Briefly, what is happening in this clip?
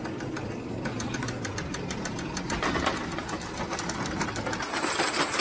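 Ladder truck's engine and hydraulic lift running steadily with a fast mechanical rattle as the boom and loading platform are worked.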